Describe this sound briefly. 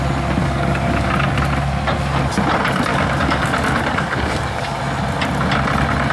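Kubota KX080-4 mini excavator's diesel engine running while the machine works its boom and swings.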